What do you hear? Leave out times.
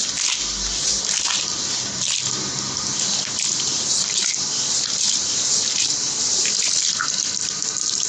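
Handheld shower sprayer at a hair-washing basin running onto hair and splashing into the sink as shampoo lather is rinsed out, with small splashes and wet scalp-rubbing noises over the steady hiss of the water.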